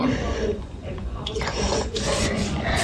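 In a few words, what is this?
pencil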